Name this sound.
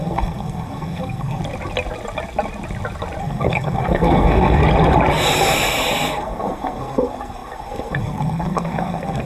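scuba regulator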